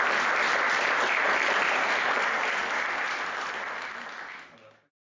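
Audience applauding, fading over the last couple of seconds and cutting off about four and a half seconds in.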